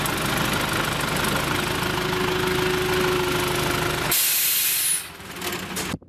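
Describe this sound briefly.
A narrow-gauge passenger train running, heard from an open carriage: a steady engine note and running noise.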